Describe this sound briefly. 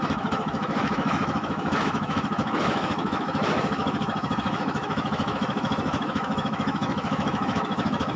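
Steady drone of an engine running aboard a lift-net fishing boat, unchanging throughout.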